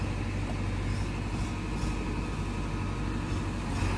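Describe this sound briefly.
Heavy diesel engine of a JCB 3DX backhoe loader running steadily while it works.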